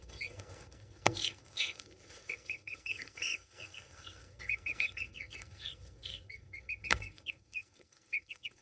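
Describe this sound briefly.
A group of 4½-week-old chicks peeping and chirping in quick, short, high calls, with a few sharp taps.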